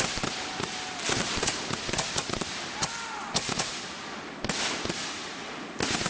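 Consumer aerial fireworks in a finale barrage: a rapid run of sharp bangs as shells burst overhead, with crackling between them. The bangs thin out toward the end.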